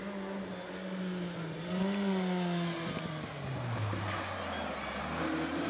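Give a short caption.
Rally car engines being driven hard.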